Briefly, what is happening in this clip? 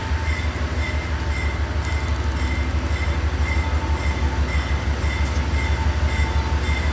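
GE C39-8 diesel-electric locomotive approaching, its 16-cylinder diesel's low drone growing steadily louder.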